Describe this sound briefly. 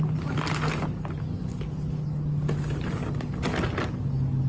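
Plastic bags crinkling in short bursts as cut-up chicken pieces are handled and bagged, over a steady low hum.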